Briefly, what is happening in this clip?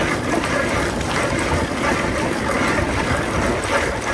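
Steady rushing noise of riding a bicycle: tyres rolling on pavement and air moving past the microphone.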